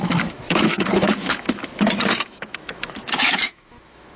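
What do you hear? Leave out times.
Handling noise: a small click.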